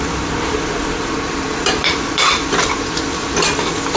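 A spoon stirring onions and spice powders in a stainless steel pan: a few sharp scrapes and clacks against the pan start about halfway through, the loudest just after the middle, over a faint steady sizzle.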